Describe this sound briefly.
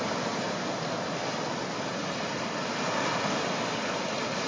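Surf washing and breaking in the shallows on a sandy beach: a steady rushing that swells and eases slowly.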